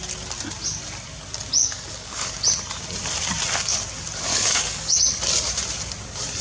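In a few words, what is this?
bird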